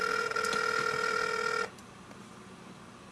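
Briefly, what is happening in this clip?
Telephone ringback tone heard over the phone line as a call is placed.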